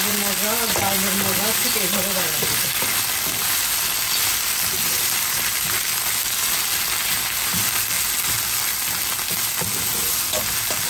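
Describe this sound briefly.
Leafy greens sizzling in hot oil in a frying pan while being stirred and tossed with a wooden spatula, a steady hiss with occasional light taps of the spatula against the pan.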